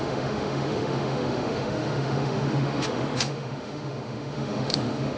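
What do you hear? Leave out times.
A few sharp metallic clicks from a .22 LR rifle being handled and readied.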